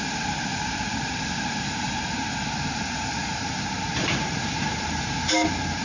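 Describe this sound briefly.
Oil-fired live-steam 10-wheeler locomotive hissing steadily from its burner and steam.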